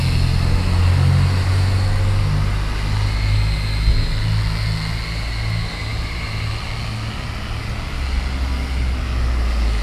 Brussels, Rue de Suisse, Grinders all around
The buildings here are nice but old, with the speculation a lot of them are now restored to be sold afterwards.
PCM-M10, SP-TFB-2, binaural.